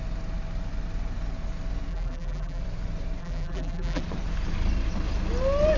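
Loaded dump truck's diesel engine running as it reverses slowly, its low rumble growing louder from about four and a half seconds in as it comes closer. About five and a half seconds in, a brief high tone rises and falls.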